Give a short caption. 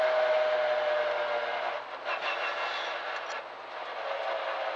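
Clio rally car's engine and drivetrain heard from inside the cabin: a steady whining note that slowly falls in pitch as the car slows, over road noise.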